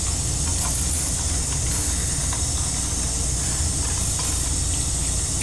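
Steady hiss with a low hum underneath, and a few faint short ticks in the first couple of seconds.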